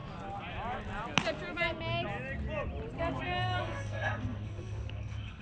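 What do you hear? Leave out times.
Voices of players and spectators calling out at a baseball field.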